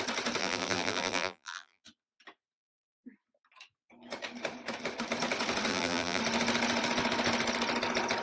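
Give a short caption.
Electric domestic sewing machine stitching through quilted fabric in five runs.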